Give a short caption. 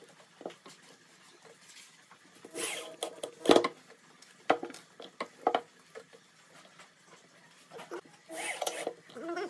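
Wooden boards and a steel hinge being handled on a wooden workbench, giving scattered knocks and scrapes.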